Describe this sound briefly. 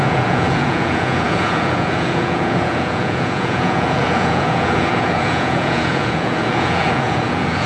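Pratt & Whitney PW127M turboprop engine of an ATR 72-600 running steadily during pushback, a continuous propeller and engine drone.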